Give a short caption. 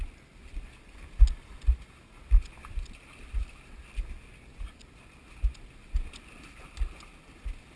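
Footsteps of a person wading through a shallow muddy creek.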